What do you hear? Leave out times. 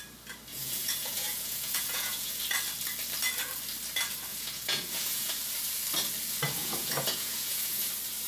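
Chopped garlic frying in oil in a steel wok, sizzling.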